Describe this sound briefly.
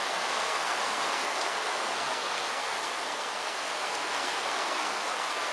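Heavy driving rain in a storm, a steady unbroken hiss.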